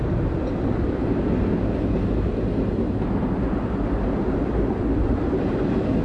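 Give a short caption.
Steady rumble of a passenger train's wheels rolling on the rails, heard from the rear open platform of the last car.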